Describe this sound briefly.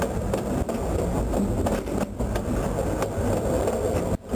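Narrow-gauge railroad passenger cars rolling over the track right above the microphone: a loud low rumble with wheel clatter.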